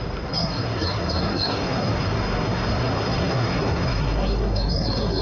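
A small songbird singing twice over a steady outdoor background hiss. Each phrase is a few quick high notes lasting about a second, one near the start and one near the end.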